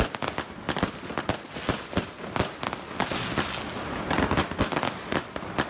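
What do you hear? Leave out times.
Zena 144-shot fireworks cake firing, one shot after another in rapid succession: a continuous run of launch thumps and aerial bursts.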